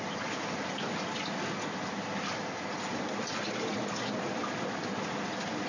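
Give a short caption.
Chicken curry (tomato, onion and spice gravy) simmering in an open pan over a high flame, bubbling steadily with many small pops and spits from the surface.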